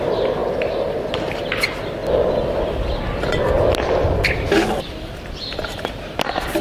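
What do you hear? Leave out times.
Stunt scooter wheels rolling on a hard court, with sharp clacks as the scooter's deck, pegs and bars knock on the ground during flatland tricks.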